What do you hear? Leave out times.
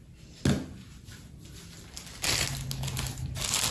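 Tableware set down on a table with two knocks.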